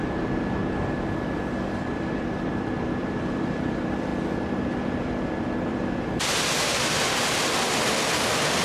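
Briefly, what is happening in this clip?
Jet airliner's engines droning steadily with a thin whine as it climbs away after takeoff.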